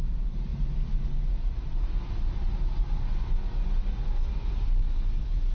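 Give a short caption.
A BMW's engine and road noise heard from inside its cabin while it is driven hard on a race track. The engine note rises and falls with throttle and gear changes over a constant heavy low rumble from tyres and wind.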